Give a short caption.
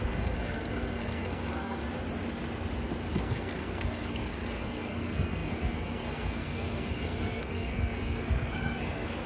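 A steady mechanical drone with a constant low hum, unchanging in level.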